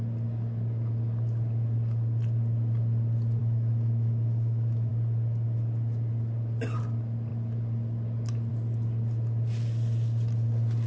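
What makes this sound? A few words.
air conditioner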